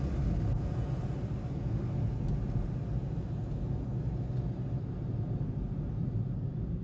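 Car cabin noise while driving: a steady low rumble of engine and road, easing off a little toward the end.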